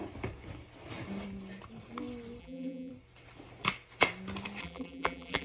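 Foil Pokémon booster pack being torn open by hand: two sharp rips about four seconds in, then crinkling. Between them a voice hums a few short held notes.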